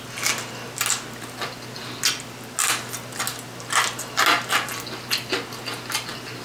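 Eating crispy fried croaker off the bone by hand: scattered small crunches and mouth clicks as the fried fish is bitten and nibbled, irregular and short.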